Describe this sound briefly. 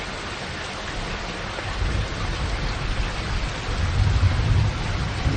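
Heavy rain pouring steadily during a thunderstorm.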